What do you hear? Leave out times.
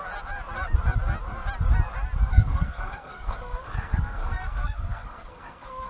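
A flock of Canada geese honking, many overlapping calls at once without a break, with a low rumble surging up now and then.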